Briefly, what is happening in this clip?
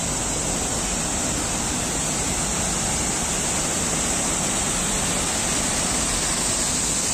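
Artificial rock waterfall cascading into a pond: a steady rush of falling water that grows louder as it is approached.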